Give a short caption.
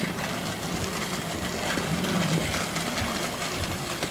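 Footsteps on pavement with a steady background of distant traffic.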